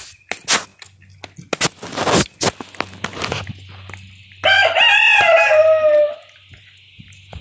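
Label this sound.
animal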